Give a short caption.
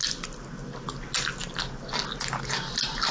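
Close-miked chewing with irregular crisp crunches and wet mouth clicks: someone eating a plate of soul food, mukbang style.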